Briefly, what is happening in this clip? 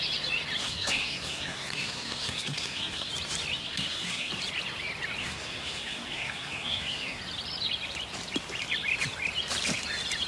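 Woodland birdsong: many small birds chirping and twittering all through, with a few sharp knocks and snaps now and then as branches are handled and stacked.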